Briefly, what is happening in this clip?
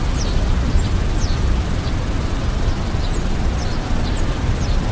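Low, steady background rumble of room ambience, with faint short high chirps scattered through it.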